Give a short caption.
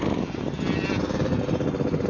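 A Coleman CT200U-EX pit bike's small 196cc single-cylinder four-stroke engine running steadily under load.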